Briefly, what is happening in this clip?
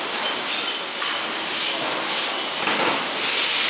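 Factory floor noise on a motorcycle engine assembly line: a steady hiss with irregular metallic clanks, clicks and knocks from tools and parts being handled.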